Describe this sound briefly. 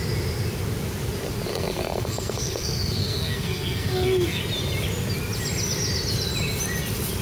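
Songbirds singing from the surrounding trees: repeated chirps, trills and falling whistled phrases. A steady low outdoor rumble sits beneath them.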